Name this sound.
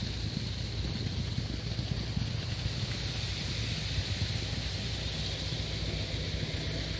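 concrete mixer truck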